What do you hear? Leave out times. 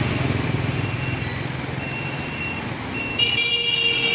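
Steady street traffic noise.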